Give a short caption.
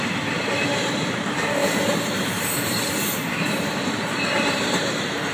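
Florida East Coast Railway intermodal freight train rolling past at a steady speed, its flatcars of containers and truck trailers making a continuous, even rolling noise.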